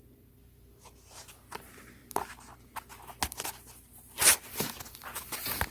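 Three-week-old kittens scuffling as they play-fight on a fabric blanket: an irregular run of scratchy rustles and sharp scrapes that begins about a second in. There are no meows.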